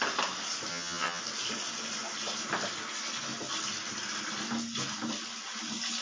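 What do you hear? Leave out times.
Stiff brush scrubbing wet laundry on a concrete floor in short bouts.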